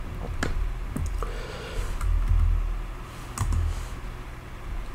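A few faint, separate clicks of computer keys as a command is entered, over a low background hum.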